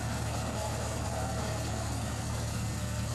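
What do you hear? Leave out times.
Automatic gantry bus-wash machine running: a steady low motor hum with the hiss of water spray as its rotating brushes scrub the bus.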